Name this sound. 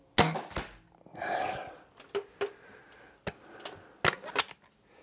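air rifle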